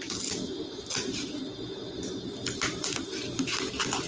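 Strips of tape being pressed and wrapped around a foam projectile by hand: scattered sharp clicks and crackles of the sticky tape and fingers handling it, the loudest about a second in.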